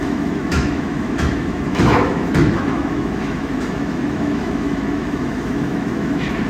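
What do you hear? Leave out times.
Kitchen work sounds: scattered knocks and clatter of metal trays and utensils over a steady hum.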